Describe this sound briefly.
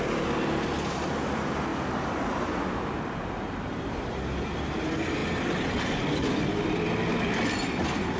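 Tosaden streetcar running along its tracks: a steady rumble of steel wheels on rail with the hum of the traction motors, at an even level throughout.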